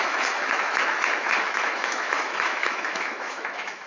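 Audience applauding in a hall, with one clapper close by standing out at about four claps a second. The applause thins and dies away near the end.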